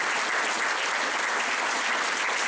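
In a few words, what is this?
applause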